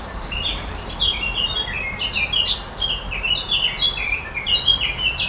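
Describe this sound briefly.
A songbird singing in rapid, high twittering phrases.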